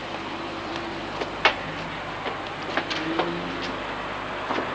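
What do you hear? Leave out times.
A passing motor vehicle.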